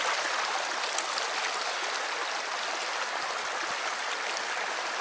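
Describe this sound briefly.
Small rocky stream running and splashing over stones in a shallow riffle.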